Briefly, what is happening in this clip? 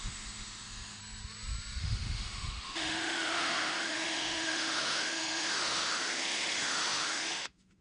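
Ryobi 18V cordless drill spinning a foam buffing pad against a plastic headlight lens coated in rubbing compound. It runs steadily.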